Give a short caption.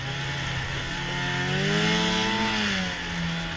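Arctic Cat snowmobile engine running at speed, its pitch climbing and falling again and again with the throttle.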